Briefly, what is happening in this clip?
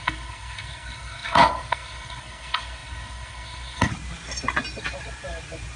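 Machete chopping thin bamboo stems against a block: two sharp chops.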